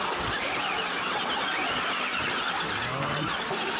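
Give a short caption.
A pack of Traxxas Slash electric RC short-course trucks, a mix of brushed and brushless motors, racing on dirt: motors and gears whine as they accelerate and tyres scrabble on the dirt, with a few sharp knocks.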